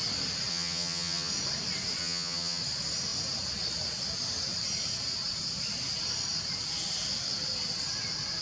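Steady, high-pitched drone of an insect chorus in tropical forest, unchanging throughout, over a low rumble.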